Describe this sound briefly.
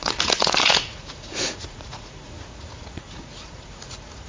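Tarot cards being shuffled.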